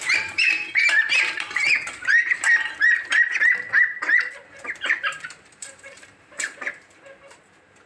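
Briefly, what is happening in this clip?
Young poultry (turkeys, ducks and chickens) calling with many short, high peeps while they feed from bowls.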